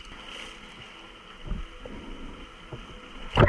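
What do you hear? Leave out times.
Waves washing over shore rocks.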